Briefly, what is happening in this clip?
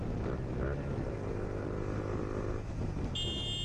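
Yamaha MT-15 V2's single-cylinder engine through a loud aftermarket exhaust, accelerating hard through the gears.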